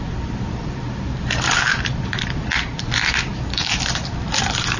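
Lead airgun pellets shifting and rattling inside a metal tin as it is turned over in the hand: a series of short rattling bursts starting about a second in, with one sharp click.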